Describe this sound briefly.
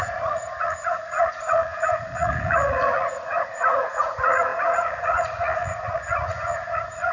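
A pack of beagles baying in full cry on a cottontail rabbit's trail, many wavering voices overlapping without a break.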